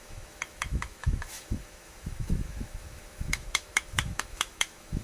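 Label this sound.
tapping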